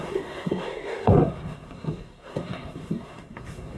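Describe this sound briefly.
Lever door handle and latch clicking as an internal door is opened.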